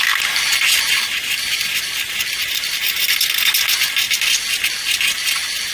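Felt-tip marker scratching across paper in short, quick strokes as letters are outlined, with a few sharper clicks near the start.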